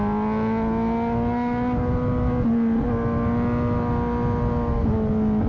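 Kawasaki Z1000's inline-four engine running hard at speed, its note held steady and slowly climbing in pitch, with brief dips about two and a half and five seconds in. Wind rumbles over the microphone underneath.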